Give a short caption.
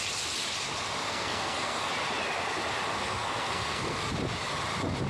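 Express train coaches rushing past at about 114 km/h: a loud, continuous rush of wheels on rail and displaced air.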